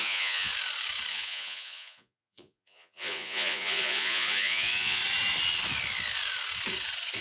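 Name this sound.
electric drill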